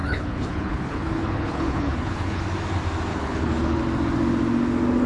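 Road traffic: a vehicle engine running steadily and growing louder toward the end, over low wind rumble on the microphone, with a couple of short bird chirps near the start.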